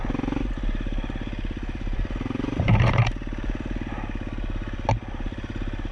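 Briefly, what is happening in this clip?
Dirt bike engine revving up and down in repeated surges as the rider works the throttle on a rough trail, with sharp knocks and clatter from the bike over the ground.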